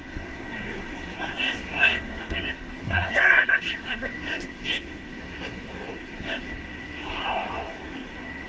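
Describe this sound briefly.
Outboard motor on a small boat running steadily at speed, with a constant engine drone.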